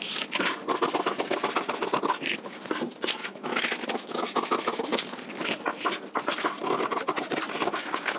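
Large tailor's scissors cutting through brown pattern paper: a quick, irregular run of snips with paper crunching and scraping.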